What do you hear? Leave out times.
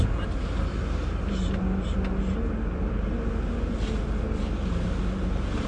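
Car interior noise while driving on a wet city street: a steady low rumble of engine and tyres with scattered light clicks.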